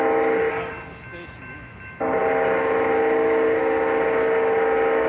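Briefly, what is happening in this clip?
Approaching train's multi-chime air horn sounding the grade-crossing signal: long, long, short, long.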